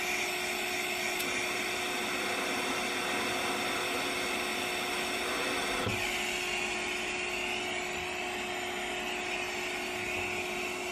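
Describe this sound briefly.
DC TIG welding arc tacking two pieces of flat metal with the torch alone, no filler rod.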